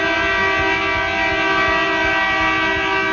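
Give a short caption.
Arena goal horn, an array of compressed-air truck horns fed by a large air compressor through a solenoid valve, sounding one loud, steady multi-tone chord.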